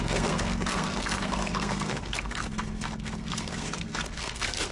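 Dogs eating dry kibble from a bowl close by: rapid crunching and clicks of chewing and of teeth and food against the bowl, over a steady low hum.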